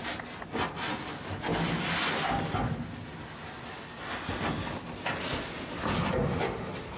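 Rear window glass and its rubber gasket being pressed and worked by hand into the car's body opening: irregular thumps, knocks and rubbing, with a longer scraping rush about one and a half seconds in and a sharper knock near the end.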